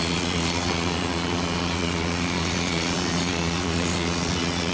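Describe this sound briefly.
Diesel engine of an excavator running steadily: a low, even hum with no change in pitch.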